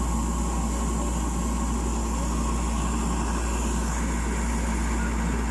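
Yanmar AG600A crawler combine harvester running steadily while its unloading auger discharges threshed rice grain: a constant machine drone with a strong low hum.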